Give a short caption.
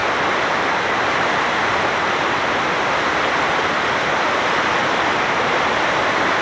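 Fast river water rushing steadily over rapids, a constant even wash of noise.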